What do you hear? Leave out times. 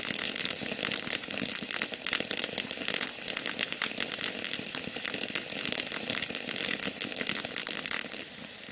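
Jake's Fireworks 'Frosty Mug of Beer' ground fountain spraying sparks with a dense crackle.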